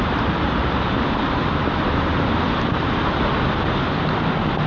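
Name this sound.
traffic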